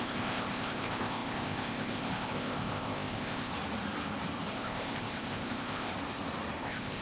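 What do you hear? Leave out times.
Long freight train of covered grain hopper wagons rolling past close by: a loud, steady rumble of wheels on rails.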